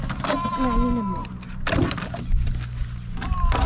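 A sheep or goat bleats once, a wavering call about half a second in. Logs knock together as firewood is pulled from a woodpile, with one sharp wooden clunk about two seconds in and a few lighter knocks after it.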